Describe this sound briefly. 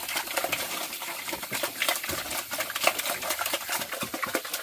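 Several pigs eating green feed from a wooden trough: a dense, irregular run of chomping and slurping clicks.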